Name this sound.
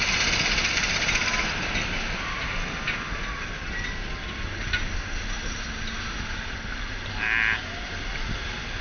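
amusement ride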